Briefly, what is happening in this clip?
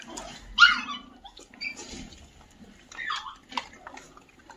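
Several dogs eating dry kibble from bowls, with short barks and yelps now and then.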